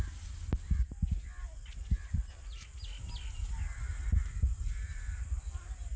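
Birds calling faintly over a steady low rumble, with a few sharp knocks, the loudest about half a second in and again about four seconds in.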